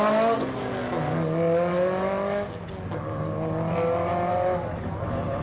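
Subaru Impreza rally car's turbocharged flat-four engine accelerating hard through the gears. The pitch climbs and drops back at each upshift, three times.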